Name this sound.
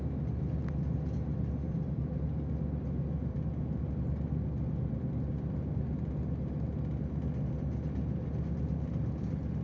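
bus engine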